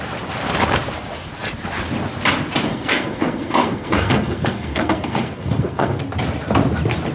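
Cloth rustling as a garment is pulled down from a clothesline, then footsteps at a walking pace, about two a second.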